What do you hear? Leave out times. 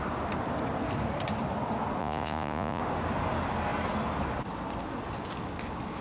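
Fish grilling over charcoal: a steady sizzle broken by many sharp crackles and pops, over a low steady hum.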